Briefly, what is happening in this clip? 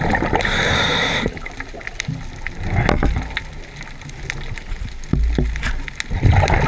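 Scuba diver's regulator breathing heard underwater through a camera housing: an inhaled hiss.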